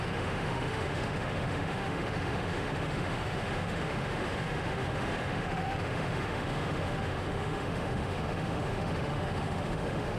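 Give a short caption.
Small DB class V 36 diesel shunting locomotive running with a steady engine rumble.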